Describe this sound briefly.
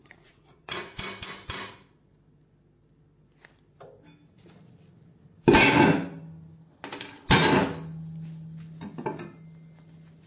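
Drill press drilling steel strip.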